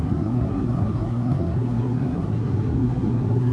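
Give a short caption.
Diesel engines of a DR3100-series diesel multiple unit running steadily under load, heard from inside a passenger car.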